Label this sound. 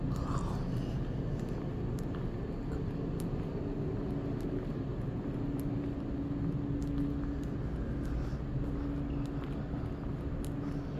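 footsteps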